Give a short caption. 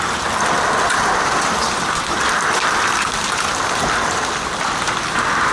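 Meltwater dripping from ice-glazed trees and icicles as the ice thaws: a steady rain-like patter with many scattered sharp ticks of single drops.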